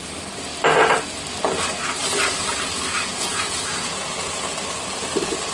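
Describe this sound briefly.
Slotted wooden spatula stirring and scraping a thick onion and spice masala in a pan as it fries down in oil, with steady sizzling underneath.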